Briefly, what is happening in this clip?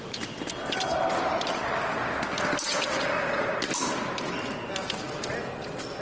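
Épée bout: scattered sharp clicks and taps from blades and footwork on the metal piste, with indistinct voices in the background.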